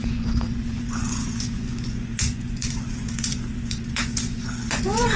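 Sphynx cat purring steadily while being stroked, with a few small clicks.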